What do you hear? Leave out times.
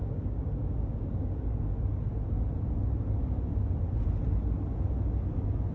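Steady low rumble of a passenger van's engine and tyres on the road, heard from inside the cabin while it drives along.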